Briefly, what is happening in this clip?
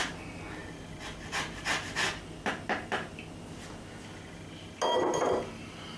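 Lemon being grated on a hand-held rasp grater: quick scraping strokes in short runs.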